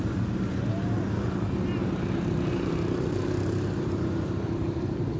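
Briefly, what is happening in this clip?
Steady engine noise of motor traffic, motorcycles among it, passing close by on a wet bridge.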